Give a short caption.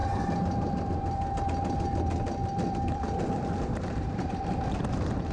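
Onboard sound of a sled coaster car rolling fast down its track channel: a continuous loud rolling rumble with a steady high whine from the running wheels that drops out briefly a few times.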